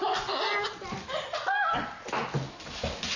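Family laughter and squeals mixed with the noise of two pet dogs play-wrestling with a person on the floor, with a short high-pitched cry about one and a half seconds in.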